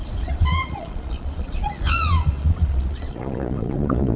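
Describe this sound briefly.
Black swans calling.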